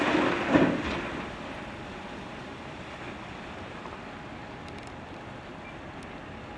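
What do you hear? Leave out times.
Blasted rock pouring out of a wheel loader's side dump bucket into a steel dump-truck body.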